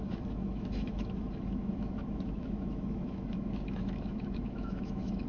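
A parked car running, heard as a steady low hum inside the cabin. Faint soft clicks of chewing sit over it.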